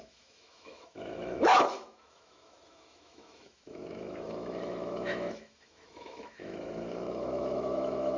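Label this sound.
dog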